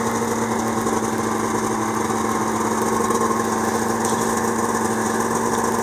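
Yamaha snowmobile engine idling steadily while it warms up before riding off.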